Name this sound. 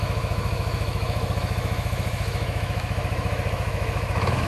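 scooter engine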